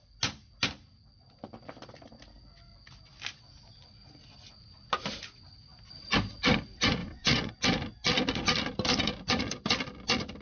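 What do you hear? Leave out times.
Small hammer nailing bamboo slats to a bamboo frame.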